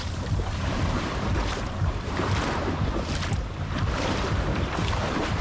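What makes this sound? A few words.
footsteps in water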